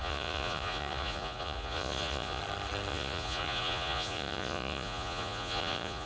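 1970s Kenwood KT-5300 FM tuner played through a stereo amplifier while its dial is swept across the FM band: a steady rush of noise between stations, with fragments of broadcasts coming and going.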